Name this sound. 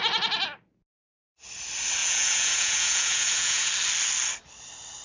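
goat, snake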